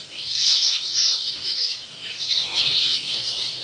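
A colony of caged zebra finches chirping: many short, high calls overlapping.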